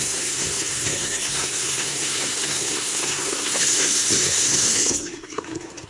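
Bathroom sink tap running while hands are rinsed under it. The water stops suddenly about five seconds in.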